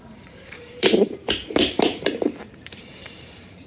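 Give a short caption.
Handling noises of a toy and its plastic packaging: scattered light clicks and taps.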